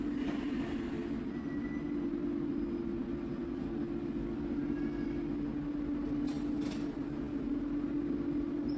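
KVB Stadtbahn light-rail car alongside an underground platform, giving out a steady low hum over a rumble, with a couple of faint clicks near the end.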